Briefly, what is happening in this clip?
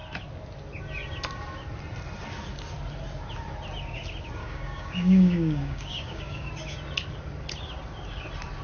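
Young poultry peeping and chickens clucking throughout.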